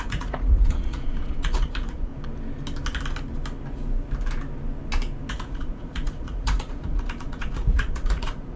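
Typing on a computer keyboard: irregular keystrokes clicking in quick runs with short pauses.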